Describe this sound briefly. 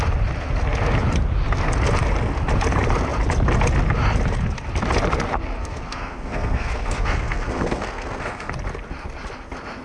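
Mountain bike riding fast down a dirt bike-park trail, heard close up: a constant rush of tyres on the ground with frequent rattles and knocks as the bike goes over bumps, rising and falling with the terrain, and wind on the microphone.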